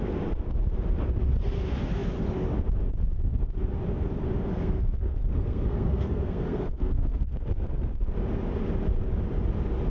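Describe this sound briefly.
Wind buffeting the microphone on the open deck of a moving Emerald-class harbour ferry, over the steady hum of the ferry's engines and water rushing past the hull.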